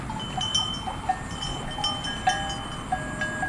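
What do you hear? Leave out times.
Bells hung on water buffalo clanking in a rapid, irregular patter as the animals move, each clank ringing one clear note.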